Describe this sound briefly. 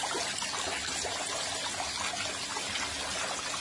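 Water trickling and splashing steadily from a pipe into a concrete tank.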